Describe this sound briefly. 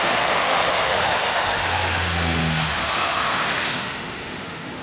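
Small twin-engine propeller planes passing low overhead on landing approach, their engine drone swelling and fading as each goes by, over surf and wind noise.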